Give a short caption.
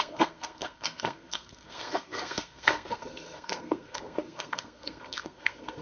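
Close-miked chewing and wet mouth sounds of someone eating fried rice, with frequent sharp clicks of a wooden spoon and chopsticks against a stainless steel bowl.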